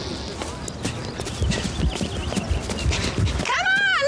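Running footsteps on a paved path: irregular thudding strides that grow louder after about a second as runners come close. Near the end a woman's voice starts calling out.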